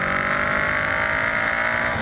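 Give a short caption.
1978 Honda GoldWing GL1000's flat-four engine pulling the bike along the road under wind and road rush.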